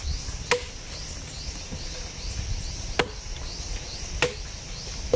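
Firewood being chopped: four sharp blows, irregularly spaced a second or more apart. A steady high chirping of insects runs underneath.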